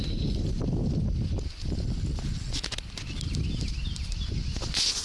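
Wind buffeting the microphone of a handlebar-mounted phone as a bicycle rolls along pavement, a steady low rumble, with the bike and camera mount rattling in a run of small clicks and knocks. A brief louder rush of noise comes near the end.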